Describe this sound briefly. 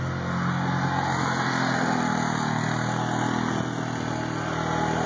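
Can-Am ATV engine running close by, revving up and down again and again as the quad is driven around in snow.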